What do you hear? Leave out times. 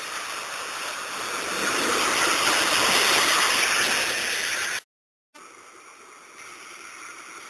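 Floodwater churned and thrown aside by a Jeep Grand Cherokee WJ driving through a flooded dirt road: a steady rushing splash.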